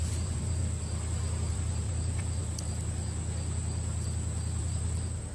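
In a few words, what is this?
cricket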